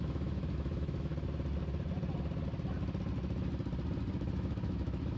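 Quad bike (ATV) engine idling steadily and loudly.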